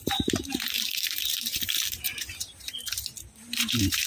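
Fresh green leaves crackling and tearing as they are folded and pushed by hand into the open end of a green bamboo tube. Quick crackles come thickest in the first two seconds, then thin out.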